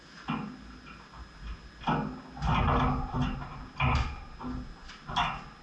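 Small cage bird pecking at seed in a plastic feeder cup clipped to the cage wires: irregular clicks, knocks and rattles, sparse at first and busier from about two seconds in.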